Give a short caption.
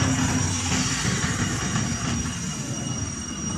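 A low, steady rumble with thin, constant high-pitched tones above it.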